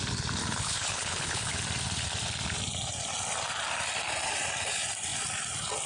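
Sliced onions sizzling in hot mustard oil in a steel kadhai over a wood fire as they go in and are stirred with a ladle, over a steady low rumble.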